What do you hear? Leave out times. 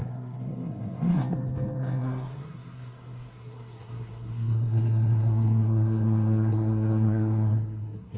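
Rover Mini Cooper 1.3i's 1275 cc A-series four-cylinder engine, heard from inside the cabin, accelerating hard.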